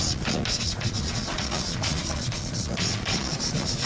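Chalk writing on a blackboard: faint scratching with a run of short taps and strokes as a word is written out.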